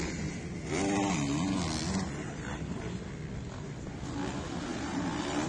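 Motocross bike engines revving up and down as the bikes race around the track, loudest between about a half and two seconds in.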